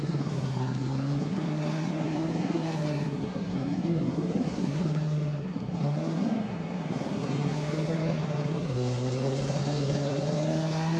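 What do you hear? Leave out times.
GAZ-66 truck's engine running under load as the truck crawls over mud and dirt mounds. Its pitch rises and falls with the throttle.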